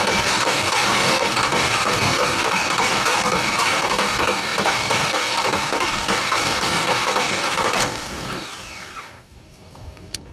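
A 2002 Chevy Venture's 3.4 L V6 cranking on its starter motor, a fast, even chugging that goes on for about nine seconds without the engine catching, then the starter's whine falls away as it stops; a single click comes near the end. It cranks but won't start because the injectors get no pulse, which the owner puts down to a failed cam sensor.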